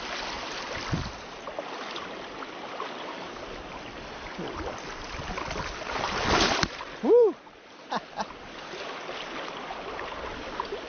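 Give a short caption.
Creek water running steadily.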